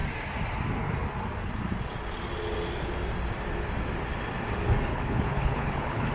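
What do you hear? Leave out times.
Street ambience with road traffic: a steady rumble of vehicles on the road.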